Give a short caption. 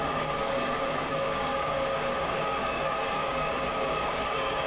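Old ballcock fill valve refilling a toilet tank after a flush.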